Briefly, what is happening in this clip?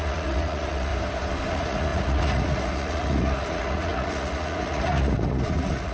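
Bobcat skid-steer loader's engine running steadily while wet concrete is poured from its raised bucket.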